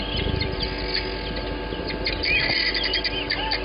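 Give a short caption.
Wild birds chirping and calling, several overlapping.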